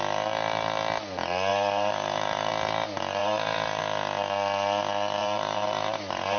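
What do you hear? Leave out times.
Two-stroke Stihl chainsaw running near full throttle as it saws lengthwise through a mahogany log.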